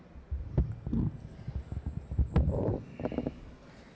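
Handling noise from a podium microphone being adjusted on its stand: a run of uneven thumps, knocks and rubbing picked up by the mic itself, starting about half a second in.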